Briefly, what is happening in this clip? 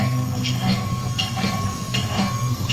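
Metra bilevel commuter cab car rolling at low speed over jointed track and switches, heard from inside the car.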